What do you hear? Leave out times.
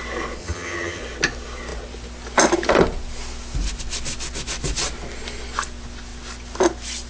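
Cast-iron body of a super spacer scraped and set down on a wooden workbench.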